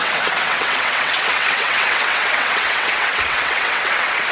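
A large audience applauding steadily, with laughter mixed in.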